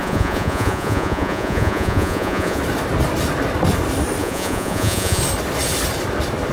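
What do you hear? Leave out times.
Heritage passenger train carriage rolling along the track, heard from an open carriage window: a steady rumble and clatter of wheels on the rails.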